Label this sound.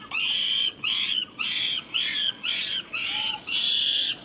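chimpanzee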